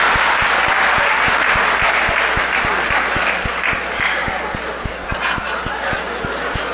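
Large dinner audience applauding and laughing at a joke, the clapping loudest at first and dying down gradually.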